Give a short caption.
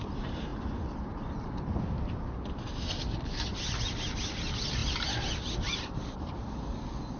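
Carbon fishing pole being shipped out over the water.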